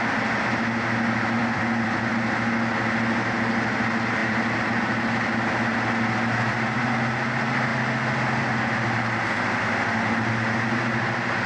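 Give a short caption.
Class 55 Deltic D9009's Napier Deltic diesel engines running with a steady drone of several tones.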